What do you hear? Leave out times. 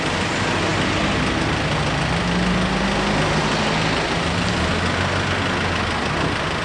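Engines of cars waiting in a queue, idling steadily, over a broad hiss of background traffic.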